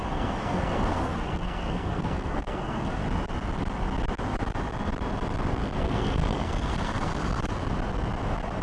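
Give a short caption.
Kawasaki Z400 motorcycle's parallel-twin engine running through its stock muffler at riding speed, heard from the rider's seat.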